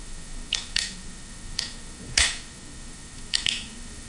Sound effects > Other mechanisms, engines, machines
Pen clicks
just a pen clicking to various intensities/durations
pen, click, button